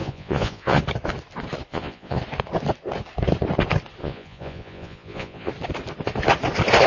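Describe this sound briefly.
Footsteps of several people walking on a paved trail, an uneven run of taps and scuffs.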